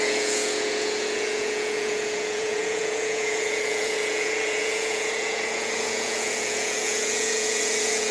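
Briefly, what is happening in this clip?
Pressure washer running steadily while it sprays foam through a foam cannon: a constant motor hum with the hiss of the spray.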